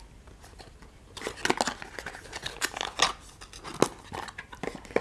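Hands handling small cardboard boxes and a plastic sample pod: scattered clicks, taps and short cardboard scrapes as a box is pulled out of a cardboard advent-calendar tray, starting about a second in.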